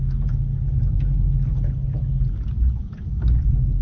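Low steady rumble on a small fishing boat, dipping briefly about three seconds in.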